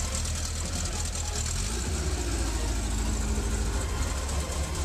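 A vehicle engine idling steadily, with a low, even pulse.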